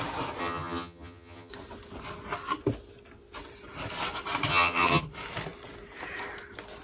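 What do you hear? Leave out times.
A corrugated cardboard mailer box being opened by hand: its flaps rub and scrape.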